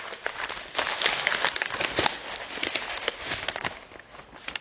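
Loose sheets of paper notes rustling and crinkling as they are handled, with many short crackles and clicks that thin out near the end.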